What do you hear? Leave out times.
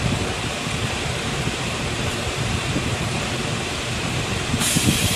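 Small ATC CNC router tapping a metal bar, with the spindle and coolant giving a steady hiss.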